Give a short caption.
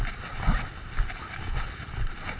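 Walking steps jolting a chest-worn camera.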